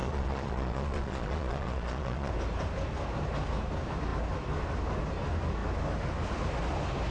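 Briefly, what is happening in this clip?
Water-wheel-driven grain mill running, with a steady rumble and clatter from its belts, pulleys and line shafts and water falling off the wheel.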